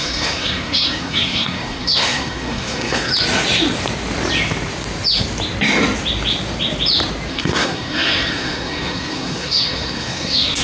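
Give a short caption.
Birds chirping.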